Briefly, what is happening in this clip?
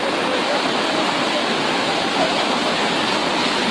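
A flash-flood torrent of muddy water rushing steadily past, a continuous, even noise without a break.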